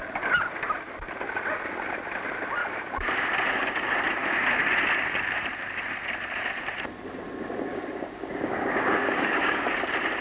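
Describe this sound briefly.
Horse-drawn wagon at speed.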